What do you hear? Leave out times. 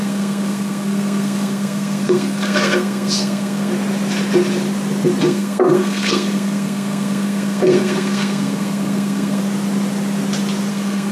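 Kitchen utensil clinking and scraping against a plastic measuring jug and a steel mixing bowl as batter is scraped out, in scattered sharp knocks over a steady low hum.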